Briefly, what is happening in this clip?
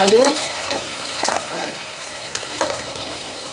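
Metal spatula stirring and scraping potatoes and pointed gourd in a nonstick kadai, with a steady frying sizzle from the spiced oil and frequent sharp scrapes and clicks.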